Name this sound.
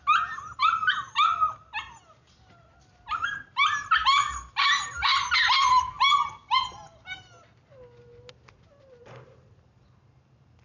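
dog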